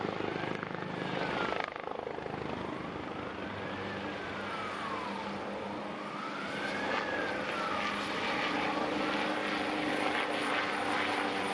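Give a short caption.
AgustaWestland AW139 twin-engine turbine helicopter flying past and overhead: steady rotor and engine noise.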